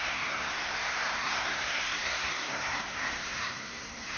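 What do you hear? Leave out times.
Garden hose spray nozzle hissing as water sprays onto plant leaves and potting soil, swelling and dipping in uneven stretches.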